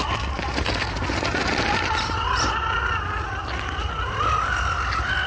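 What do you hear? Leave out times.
Electric drive motor of a 1.9-scale RC rock crawler whining, its pitch rising and falling with the throttle as it climbs rock, with scattered clicks and scrabbles of tyres and chassis on stone.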